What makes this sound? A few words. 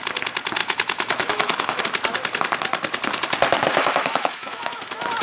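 paintball marker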